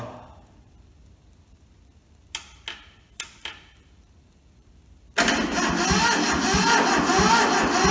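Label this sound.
starter motor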